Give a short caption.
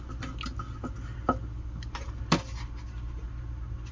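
Small scattered metallic clicks and light scrapes of a screwdriver and fingers working spade wire connectors and switch terminals inside a pressure cooker's base.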